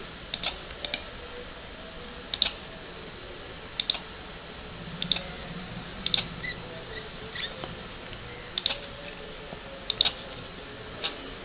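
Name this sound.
computer mouse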